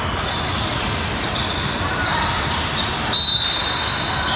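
Basketball game on a hardwood court: a ball bouncing and sneakers squeaking over a steady background din of players and spectators, with one short high sneaker squeak about three and a half seconds in.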